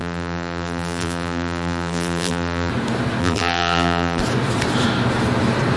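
Glossy trading cards being slid off a stack one at a time, giving faint short flicks and a soft rustle about three and a half seconds in, over a steady low hum.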